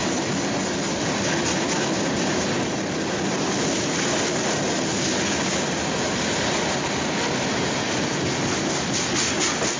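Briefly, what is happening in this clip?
Loaded coal hopper cars of a freight train rolling steadily past, steel wheels clacking over the rail joints with a continuous rumble. Brief high wheel squeals come through several times.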